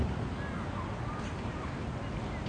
Park ambience in Moscow
Children's park in Moscow, distant traffic. May 2015.
ZOOM H2n
ambience, field-recording, kids, moscow, park